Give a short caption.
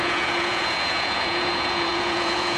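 Airbus A330-200 MRTT tanker's twin General Electric CF6 turbofans at taxi power: a loud, steady rush with a high, level whine.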